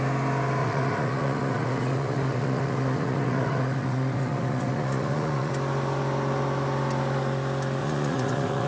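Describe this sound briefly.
Yamaha 75 hp outboard motor running steadily under load, pushing a river ferry and churning a wake.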